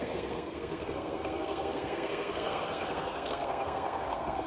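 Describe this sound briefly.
Electric motor and geared drivetrain of an RC rock crawler whining steadily under load as it climbs a rock slab, with scattered sharp clicks and scrapes of tyres on rock.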